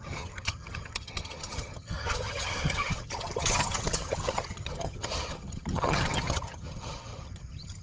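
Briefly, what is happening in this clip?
Baitcasting reel being cranked by hand: a loose run of clicks and knocks from the handle and rod, over clothing and handling rustle on a body-worn camera.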